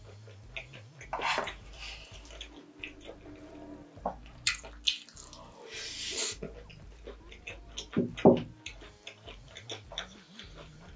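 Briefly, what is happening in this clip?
Close-miked wet eating sounds.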